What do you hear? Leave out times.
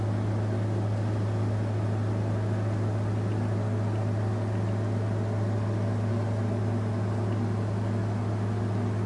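A steady low hum with faint higher overtones and a light hiss.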